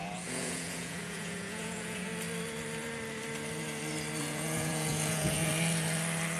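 Radio-controlled model boat's motor running steadily at speed, a low hum with a faint high whine over it, getting a little louder about four and a half seconds in as the boat comes close.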